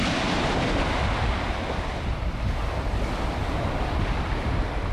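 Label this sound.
ocean waves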